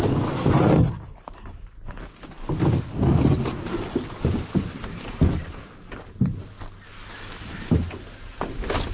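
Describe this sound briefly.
A canoe hull being pushed through shrubs to the water.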